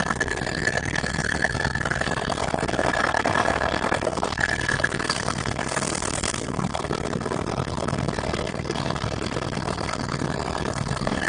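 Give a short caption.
Helicopter engine and rotor noise heard from inside the cabin in cruising flight: a loud, steady drone with a high whine that comes and goes.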